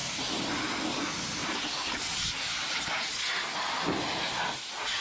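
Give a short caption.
Air blow gun blasting sawdust off a jointer table: a few short puffs.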